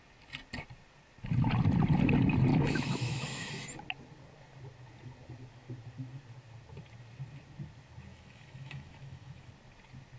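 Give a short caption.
A scuba diver breathing through a regulator: hissing inhales and bubbling, rumbling exhales, four breaths with a long pause between the third and fourth.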